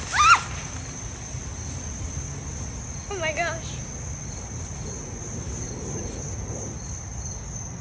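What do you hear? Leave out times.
Crickets chirping steadily.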